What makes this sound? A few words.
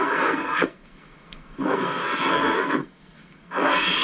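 scratch stylus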